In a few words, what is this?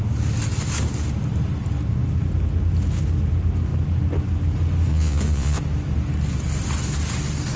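rumble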